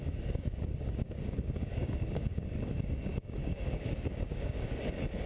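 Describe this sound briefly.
Heavy wind noise on the microphone of a tank-mounted action camera, over a BMW K1600GTL's inline-six engine running steadily as the motorcycle rides along.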